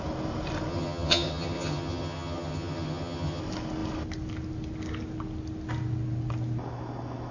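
Metal spoon clinking against a Staub cast-iron pot three times as seasoning paste is scraped into simmering anchovy broth and stirred, over a steady background hum that shifts lower near the end.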